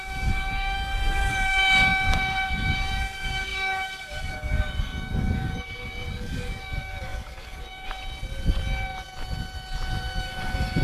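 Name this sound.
toy plane motor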